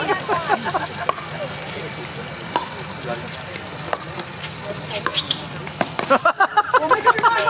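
A pickleball rally: sharp pops of hard paddles striking the plastic ball, roughly one every second and a half at first and quicker near the end as the players trade shots at the net.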